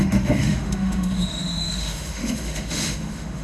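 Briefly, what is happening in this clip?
Steady low rumble of a car's interior with the engine running.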